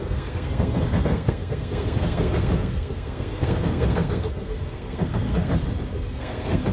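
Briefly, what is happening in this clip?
Covered hopper cars of a BNSF grain train rolling past close by: a steady rumble of steel wheels on rail with a rhythmic clickety-clack.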